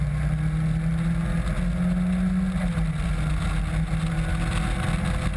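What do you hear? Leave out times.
Caterham Classic Graduate's engine at speed, heard from the open cockpit, rising in pitch through the revs and dropping back at each gear change or lift several times, under heavy wind noise on the microphone.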